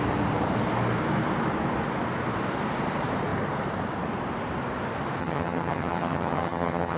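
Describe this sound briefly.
Diesel passenger train approaching along the line and passing below, its engines running with a steady hum that grows louder. It is loudest.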